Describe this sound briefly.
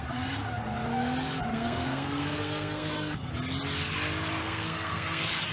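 A car drifting.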